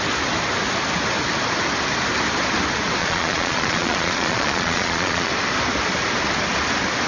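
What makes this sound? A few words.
stream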